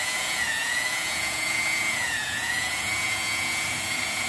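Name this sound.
cordless drill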